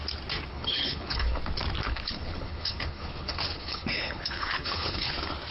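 Snow crab leg shells cracking and snapping as they are broken open and picked apart by hand, a run of scattered sharp clicks and crunches, with some chewing.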